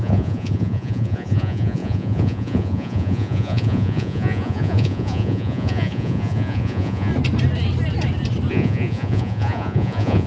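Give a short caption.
A steady low rumble, with several voices talking and calling over it.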